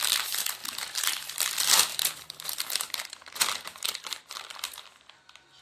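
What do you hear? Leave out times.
A foil-lined plastic snack bag being pulled open and handled, crinkling and crackling continuously.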